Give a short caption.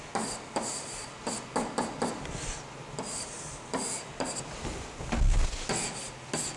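Stylus drawing boxes and arrows on an interactive writing surface: a run of short, irregular scratching strokes.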